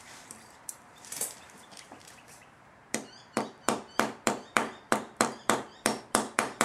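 Hammer striking a freshly poured gold piece to chip off the black borax slag and bits of ironstone and quartz fused to it. About fifteen sharp blows, roughly three a second, start about two and a half seconds in, after a few light clicks.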